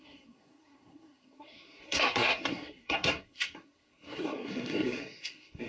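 A spoon scraping and knocking against the side of a large metal cooking pot as cooked biryani rice and chicken are gently turned over. It comes in a few short bunches of scrapes and clicks after a quiet start, with one longer scrape about four seconds in.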